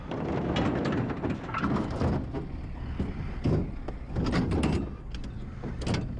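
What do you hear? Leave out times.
Repeated knocks, clunks and scrapes of a jammed refrigerator being pried and shifted loose in a pickup truck's bed liner.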